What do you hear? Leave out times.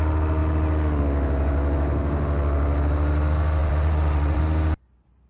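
Paramotor engine running in flight.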